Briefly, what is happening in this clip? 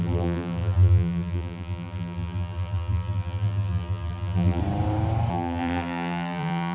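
A Fiat Uno 1.6R four-cylinder engine, straight-piped through a 4-into-1 exhaust, making a full-throttle pull on a chassis dynamometer with one more degree of ignition advance.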